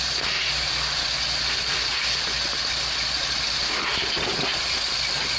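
Off-road vehicle engine idling steadily, with a few short swells of rushing noise over it.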